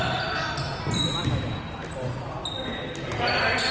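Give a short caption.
Basketball dribbled on a hardwood gym floor in repeated thumps, with many short high sneaker squeaks and players calling out in a large echoing hall.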